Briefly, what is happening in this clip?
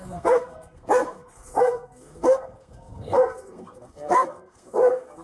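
A dog barking over and over.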